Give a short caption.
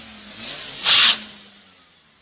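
Car engines revving hard as cars race past.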